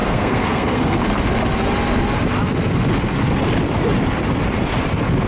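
Steady rumble of a vehicle driving slowly over rough pasture ground, with wind buffeting the microphone.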